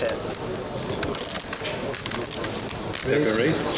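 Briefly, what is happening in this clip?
Poker chips clicking against one another as players handle their stacks at the table.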